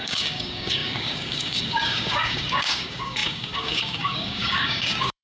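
Flip-flops slapping on a concrete path at a walking pace, a sharp slap every half second or so, the loudest about two and a half seconds in. The sound cuts off suddenly near the end.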